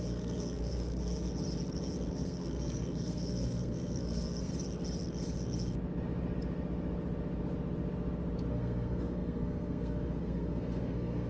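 Steady low hum of a fishing boat's engine running, with a higher hiss that drops away about halfway through. A sharp click near the end, then the sound cuts off.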